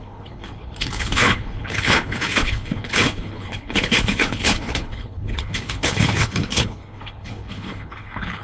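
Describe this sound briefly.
A Nash Titan T1 Mk2 bivvy being handled during setup: its fabric rustling and scraping.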